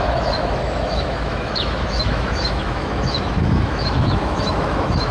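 Steady low rumble of airport background noise, with a small bird chirping over it in short high chirps, about two to three a second. A few soft low thumps come about three and a half seconds in.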